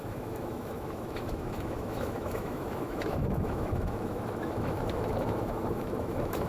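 Yamaha golf cart moving along a paved path: steady running and road noise with wind on the microphone, and a brief louder rumble about three seconds in.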